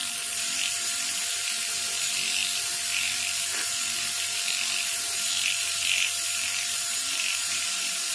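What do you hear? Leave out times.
Milwaukee cordless drill spinning a slotted rod with emery cloth inside a Husqvarna 55 chainsaw cylinder bore, the cloth turning against the bore to clean off aluminum transfer, over a steady motor whine.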